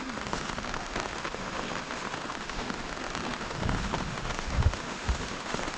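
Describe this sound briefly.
Steady rain falling, with many scattered sharp drop hits.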